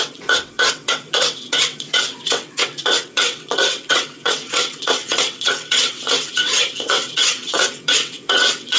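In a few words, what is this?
spatula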